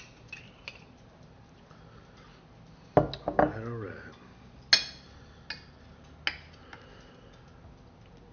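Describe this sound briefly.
A metal spoon and fork clinking and scraping against a glass jar and a plate while eating: scattered sharp clinks, about a dozen, at uneven intervals.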